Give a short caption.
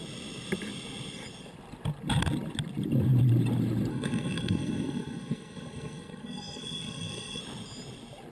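A scuba diver's regulator breathing underwater.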